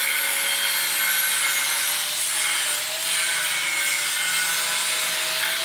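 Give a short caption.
Handheld electric angle grinder cutting into stainless steel railing pipe: a harsh, continuous metal-grinding screech over the motor's whine. The whine sags in pitch as the disc bites and climbs back as it eases off.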